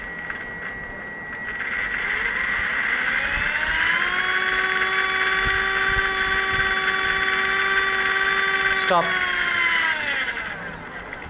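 Small electric motor and spur-gear train salvaged from an HP printer whining as it is driven over radio control: the pitch rises for a couple of seconds, holds steady, then falls away as the throttle is let off near the end. A faint steady high tone and light clicks come before the spin-up.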